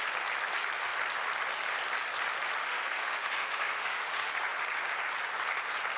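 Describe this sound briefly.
Audience applauding steadily.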